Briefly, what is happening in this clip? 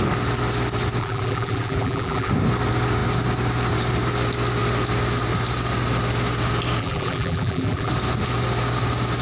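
Steady low drone of a ship's engines and machinery, with rain falling on the deck.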